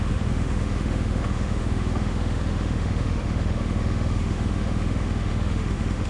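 Motorcycle engine running steadily while riding at an even speed, with a steady rush of wind noise over it.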